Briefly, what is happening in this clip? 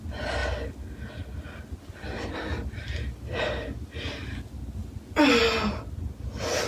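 A woman's heavy breathing while doing kettlebell goblet squats: a steady run of short, sharp breaths in and out.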